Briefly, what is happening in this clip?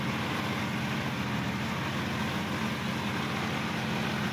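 Sonalika DI-50 RX tractor's diesel engine running steadily at an even pitch, heard close up from the driver's seat.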